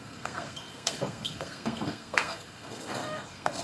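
Ladle scraping and clinking against an aluminium wok as shell-on snails are stirred, about half a dozen irregular clacks and scrapes with the shells clattering.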